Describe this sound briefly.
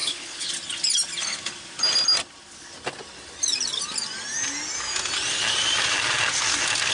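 Electric train running sound played back sped up, so the wheel and motor noise comes out as high-pitched squealing with quick gliding whines.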